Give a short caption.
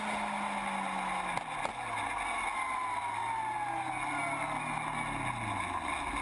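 Sportbike engine and exhaust heard at close range on the move, over steady road and wind noise.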